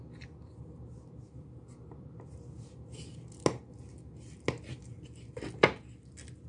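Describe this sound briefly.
Miniature metal and glass dishes and small utensils being handled.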